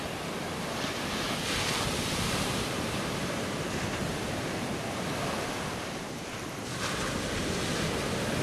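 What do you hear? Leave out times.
Small surf breaking and washing up the sand at the water's edge, swelling and ebbing as each wave comes in, with wind rumbling on the microphone.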